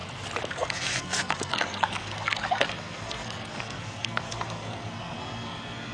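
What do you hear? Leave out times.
Water splashing as a hooked peacock bass thrashes in the shallows while it is brought in on the line, in two spells of sharp splashes.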